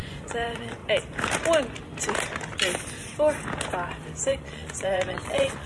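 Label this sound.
voice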